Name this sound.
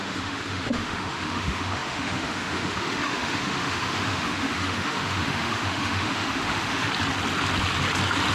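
running water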